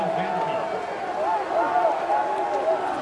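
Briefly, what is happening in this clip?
Mostly speech: a man's voice, like a broadcast commentator's, talking over a steady background wash of stadium noise.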